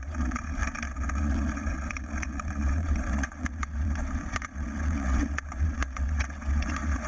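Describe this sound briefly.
Wind buffeting the microphone of a camera mounted on a mountain bike, mixed with the knobby tyre rolling over a dirt track: a loud, steady low noise.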